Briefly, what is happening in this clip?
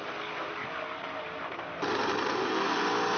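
Drag-racing car engines at high revs.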